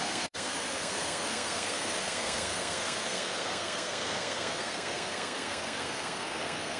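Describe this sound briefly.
Small waterfall and rocky creek rushing steadily.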